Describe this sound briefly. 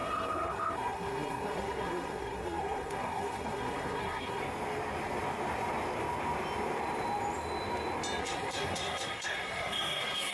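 Street tram running along its rails.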